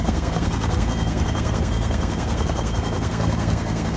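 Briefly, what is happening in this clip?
Bell UH-1 Huey helicopter heard from aboard: a steady low rotor drone under a thin, high turbine whine.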